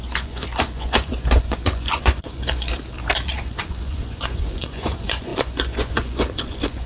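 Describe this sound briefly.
A person chewing rose tteokbokki and noodles: a steady run of small wet chewing clicks and bites.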